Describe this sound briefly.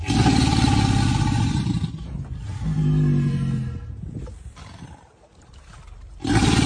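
Crocodilian growling.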